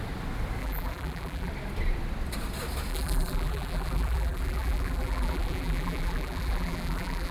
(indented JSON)
{
  "title": "Puxin - traffic noise",
  "date": "2013-08-14 11:44:00",
  "description": "Front of the station's traffic noise, Sony PCM D50+ Soundman OKM II",
  "latitude": "24.92",
  "longitude": "121.18",
  "timezone": "Asia/Taipei"
}